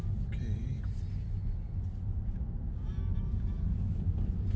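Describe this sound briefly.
Road and tyre noise heard inside the cabin of a Tesla electric car driving on a city street: a steady low rumble with no engine note.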